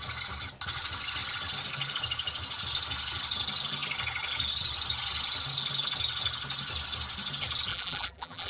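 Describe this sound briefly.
Continuous rubbing and scraping on wood as the hatchet's wooden handle is shaped to fit the head.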